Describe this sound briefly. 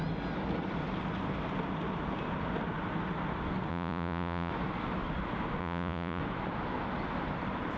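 Blackpool electric trams running along the street track: a steady rumble of wheels on rail with a low motor hum.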